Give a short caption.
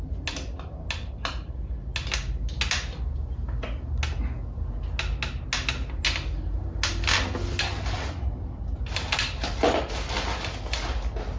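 Irregular light metal clicks and clinks of hand work on the front of a 6.1 Hemi V8: the timing chain and sprockets being fitted, with small clusters of quicker clicking now and then.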